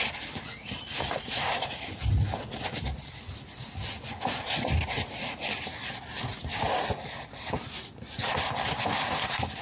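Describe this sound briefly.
Thin printed decorative paper sheets flipped through and shuffled by hand: faint, irregular crisp rustles and soft flicks, with a couple of brief pauses.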